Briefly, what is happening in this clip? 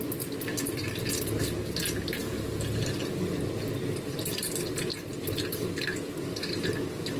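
Fresh coconut milk dripping and trickling through a metal mesh strainer into a pot as wet grated coconut is squeezed by hand, in small irregular drips and splashes over a steady low hum.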